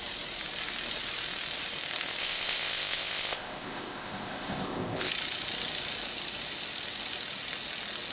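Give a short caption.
CNC laser cutting head cutting metal plate: a steady rushing hiss of the assist-gas jet and the cut.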